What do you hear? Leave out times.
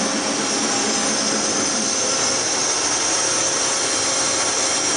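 Steady mechanical whir and hum of running machine-shop equipment.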